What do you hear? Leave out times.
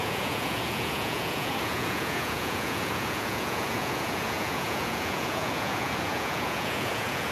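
Fast-flowing muddy floodwater rushing along and over a road edge, a steady loud rush of water.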